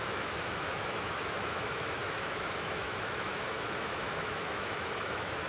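Heavy rain falling steadily on the town, a dense even hiss with no let-up.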